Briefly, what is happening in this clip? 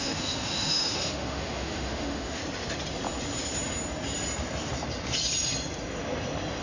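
Freight train of autorack cars rolling past on a curve: the steel wheels squeal against the rail in high-pitched whines that come and go, over a continuous low rumble of the wheels on the track.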